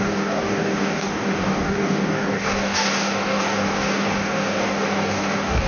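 Steady machine hum of a running appliance or fan, with a low droning tone, broken by two short light clicks; a low rumble comes in near the end.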